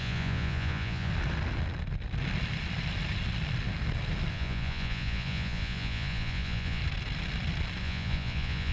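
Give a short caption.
Roar of a jump plane's engines and wind at the open door, heard on a helmet-camera microphone.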